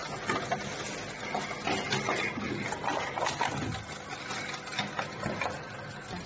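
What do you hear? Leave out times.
Automatic press capping machine and its bottle conveyor running with a steady faint hum.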